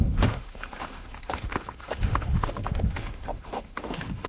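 Freshly caught trevally being handled and flapping: a quick, uneven run of knocks and slaps against hard surfaces.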